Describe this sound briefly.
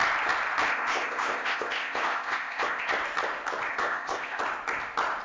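An audience applauding.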